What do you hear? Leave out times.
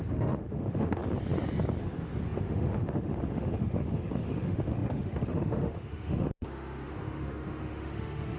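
Wind buffeting the microphone of a moving motorbike, over the steady hum of its engine.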